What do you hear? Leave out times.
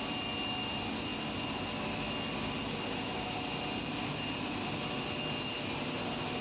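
Cast stretch film machine running: a steady industrial machine noise with a constant high whine and a low hum, unchanging throughout.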